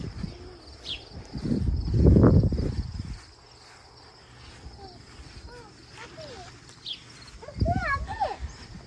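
Outdoor garden ambience: a faint steady chirring of insects, a loud low rumble lasting about two seconds near the middle, and a voice toward the end.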